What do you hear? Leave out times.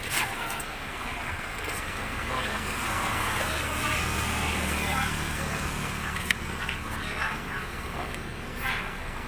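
Background voices of people, with scattered knocks and clatters of broken metal and timber debris.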